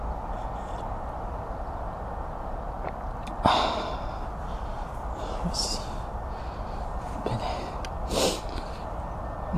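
A man breathing out in a few short sighs, the loudest about four seconds in, over a steady low outdoor hiss.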